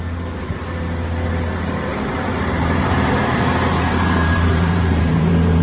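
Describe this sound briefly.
Class 170 Turbostar diesel multiple unit pulling out of the platform.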